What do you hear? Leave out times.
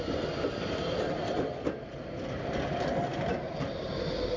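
Modern light-rail tram approaching and passing close by, its wheel and rail noise growing steadily louder. A few sharp clicks come from the track as it nears, and a high whine rises as it draws level.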